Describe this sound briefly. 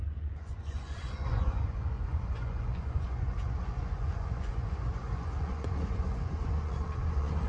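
Diesel-electric locomotive number 9055 running past close by, hauling its train of coaches: a deep, steady engine rumble that grows louder as it nears.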